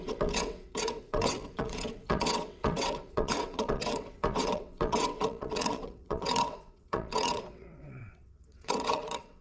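Ratcheting pipe cutter clicking as it is squeezed through a CPVC pipe, about two to three clicks a second, pausing near the end before a few more clicks.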